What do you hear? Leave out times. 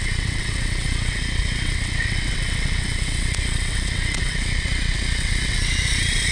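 Blade mCX Tandem Rescue micro RC helicopter flying, its small electric motors and twin rotors making a steady high-pitched whine.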